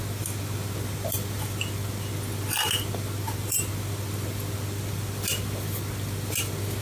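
Small clicks and light scrapes of resistor wire leads being pushed into a printed circuit board's holes as the board is handled, about six separate ticks spread out, the loudest a short scraping cluster a little over two and a half seconds in. A steady low hum runs underneath.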